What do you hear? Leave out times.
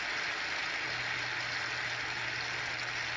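T-bone steaks sizzling steadily in butter in a hot cast iron skillet, searing the outside of the meat.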